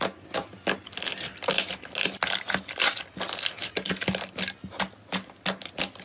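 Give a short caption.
Hands squeezing, pinching and kneading thick slime, giving dense, rapid crackling and popping clicks.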